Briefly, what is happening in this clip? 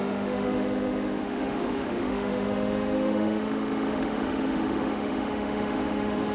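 Mosquito ultralight helicopter's engine running on the ground.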